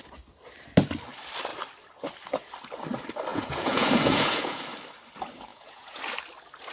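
Dog splashing and wading through shallow pond water. There is a sharp splash about a second in, and the sloshing is loudest a few seconds later.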